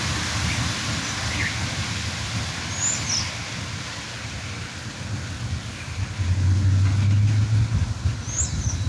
Soundscapes > Urban
sitting by the Virgin Mary statue at Our Lady Queen of Peace in Pitman, New Jersey 2025 05 13-12 49 49
Recorded while sitting by the Virgin Mary statue at Our Lady Queen of Peace in Pitman, New Jersey.
field-recording, outside, suburban